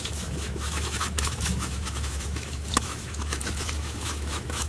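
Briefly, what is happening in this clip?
Soft scattered clicks, scrapes and pats of hands working wet clay.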